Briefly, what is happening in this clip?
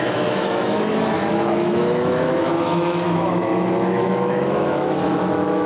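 Several race car engines running hard at once as a field of sports prototypes and saloon cars goes through a corner, their pitch repeatedly rising and falling with acceleration and gear changes.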